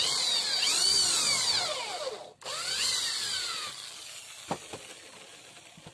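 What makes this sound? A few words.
power tools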